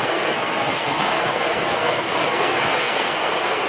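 Heavy rain pouring onto the lake surface and the canoe: a dense, steady hiss of a thunderstorm downpour.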